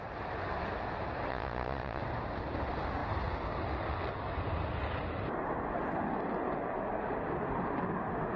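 Loud, steady jet noise of a Concorde on takeoff and climb-out, its four Olympus 593 turbojets at full power with reheat. The sound grows duller about five and a half seconds in.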